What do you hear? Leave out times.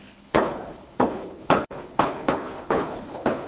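Chalk writing on a blackboard.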